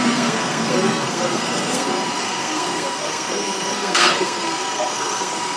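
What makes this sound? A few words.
storage crane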